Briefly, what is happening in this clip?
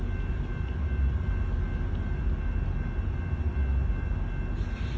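A steady low rumble.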